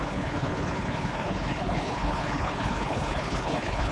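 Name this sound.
crane engine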